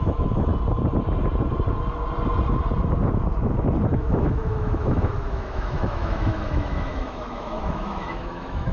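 Wind buffeting the microphone and tyre noise of an e-bike rolling along a paved street, with a faint electric motor whine that falls in pitch through the middle as the bike slows.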